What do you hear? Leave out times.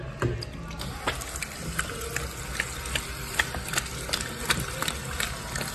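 Water running from a restroom tap into a sink and splashing over hands being washed, with many irregular small splashes.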